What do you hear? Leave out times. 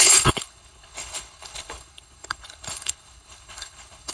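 Hands handling small ration items, a metal gripping handle and cardboard packets: faint rustling and scattered light clicks of cardboard and paper.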